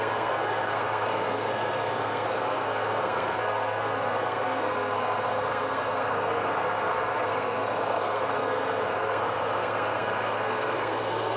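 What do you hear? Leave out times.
Motorcycle engine running at a steady speed while riding, with road noise: one even drone with no revving or change in pitch.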